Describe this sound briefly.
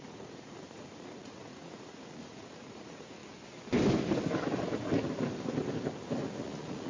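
Steady rain with thunder.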